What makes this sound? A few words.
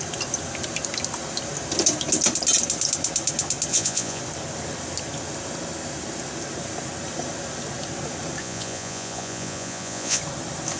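pouring oil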